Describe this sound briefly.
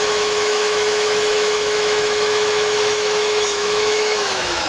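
Festool Kapex sliding mitre saw crosscutting a tulip (yellow poplar) board at an angle.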